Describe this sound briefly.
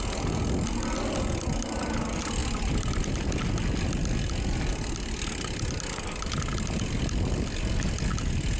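Mountain bike riding down a rough dirt trail: tyres rolling over the ground and the bike rattling over bumps, with a steady low rumble of wind on the microphone.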